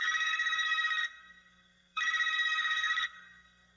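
Telephone ringing: two rings about a second long each, roughly two seconds apart, each a fast warbling trill.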